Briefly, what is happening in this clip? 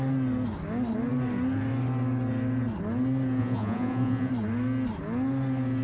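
Snowmobile engine running at high revs.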